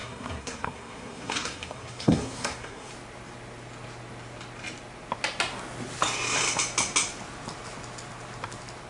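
Scattered small clicks and knocks of antennas and cables being handled as the antennas are taken off USRP2 radio boxes, with a short rustle about six and a half seconds in. A faint low hum runs underneath.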